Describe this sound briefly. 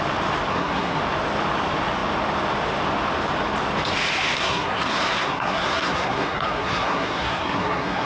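Steady background hum and hiss.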